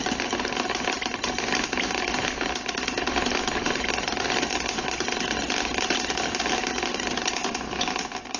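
Water at a rolling boil in a pan on the stove, with a rapid, steady rattling.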